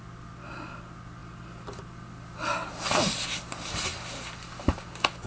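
Soft rustling and breathing as a man shifts from kneeling to sitting on a floor mat, then a few faint clicks near the end.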